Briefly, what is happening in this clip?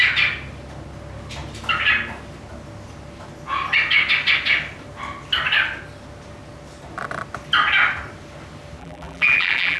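Pet cockatiel chattering.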